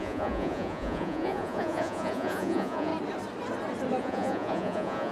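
Crowd chatter: many people talking at once in overlapping voices, with no single clear speaker.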